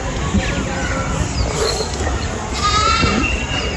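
Goat bleating faintly, the clearest bleat about three seconds in.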